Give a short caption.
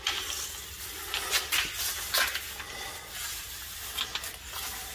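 Small paint roller rolling primer onto a plastered door reveal, making faint, irregular soft clicks and rasps.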